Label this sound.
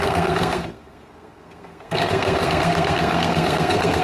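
sewing machine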